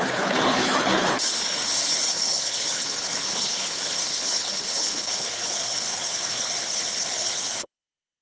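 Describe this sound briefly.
Lockheed C-130 Hercules turboprop engines running as the aircraft taxis: a loud propeller drone with a steady pitched hum.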